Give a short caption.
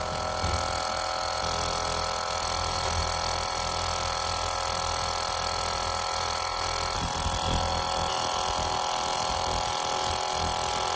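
Ultrasonic cleaner running with a steady high buzz as vintage fountain pen nibs and feeds soak in its tank.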